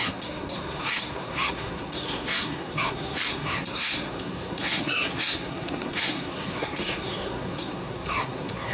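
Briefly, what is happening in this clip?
Birds calling: a busy, continuous run of short, harsh calls, each falling in pitch, coming in clusters of several at a time.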